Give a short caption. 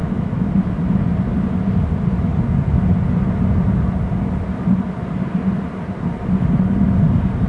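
Wind buffeting the nest-cam microphone.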